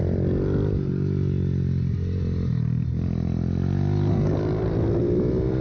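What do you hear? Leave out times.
Pit bike's single-cylinder engine at speed on track, its revs climbing and dropping again and again as the rider accelerates out of corners and backs off into them.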